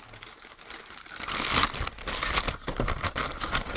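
Thin plastic parts bags from a 1/25-scale model car kit crinkling and tearing as they are sliced open and the parts pulled out, loudest through the middle.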